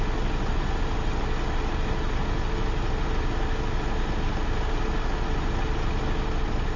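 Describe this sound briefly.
Diesel engine of a Volvo BM 4400 wheel loader running steadily.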